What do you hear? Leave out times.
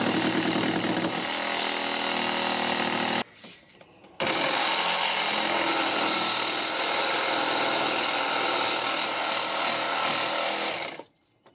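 Handheld power saw cutting through a seized steel eccentric camber/toe bolt where it passes between an aluminium control arm and subframe, the bolt being sacrificed to free the arm.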